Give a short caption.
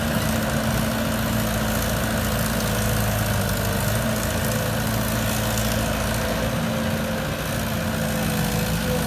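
Diesel engine of a Caterpillar excavator running steadily while it digs and loads earth into a dump truck.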